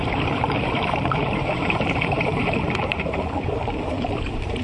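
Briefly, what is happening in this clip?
Steady rushing, rumbling underwater noise.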